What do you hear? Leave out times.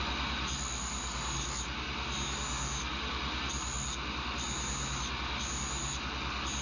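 1942 Cincinnati tool and cutter grinder running steadily, its motor humming and its cup wheel whining at a constant pitch as it grinds a carbide-tipped boring cutter.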